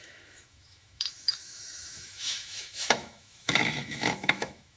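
A steel gear shaft with its gear being worked into the aluminium casing of a Triumph 4-speed gearbox: metal rubbing and scraping, with a sharp click about three seconds in and a run of clinks and rattles near the end.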